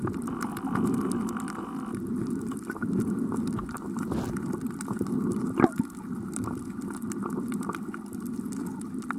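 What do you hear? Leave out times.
Underwater sound through a camera housing: water swirling and gurgling, with scattered sharp clicks.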